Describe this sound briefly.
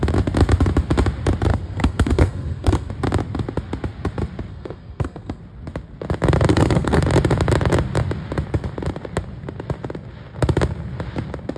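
Fireworks display.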